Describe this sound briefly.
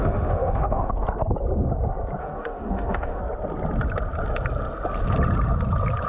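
Sea water slapping and splashing over a camera held at the surface, with sharp little clicks.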